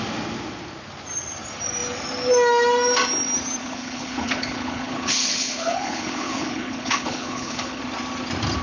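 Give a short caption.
Mack LR garbage truck with a Heil Rapid Rail automated side-loading arm.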